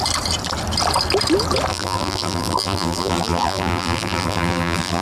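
Small splashes and trickling water at the water's edge, with many light scattered ticks, as a hooked trout is unhooked and released back into the pond.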